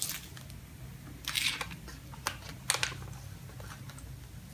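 Plastic spoon scraping and clicking inside a foil MRE pouch of pound cake, the pouch crinkling now and then: a handful of short scrapes and clicks over a low steady room hum.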